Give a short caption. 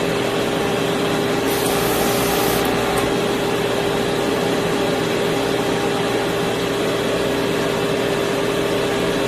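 Small electric motor humming steadily with a constant tone.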